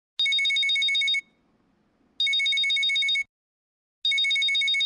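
Mobile phone ringing with an old-style telephone-bell ringtone: three rings of about a second each, each a fast high trill, about two seconds apart.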